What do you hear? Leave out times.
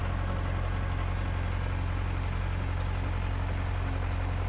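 Komatsu D31 crawler dozer's diesel engine running steadily, a deep even hum.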